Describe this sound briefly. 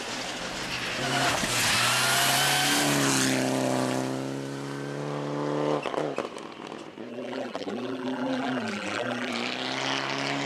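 Rally car engines revving hard and easing off again and again, their pitch rising and falling.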